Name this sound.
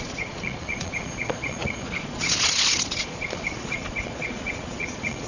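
insect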